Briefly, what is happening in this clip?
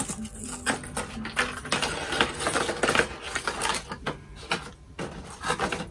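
Small hard plastic doll accessories and their packaging being handled: irregular clicks, taps and rustles.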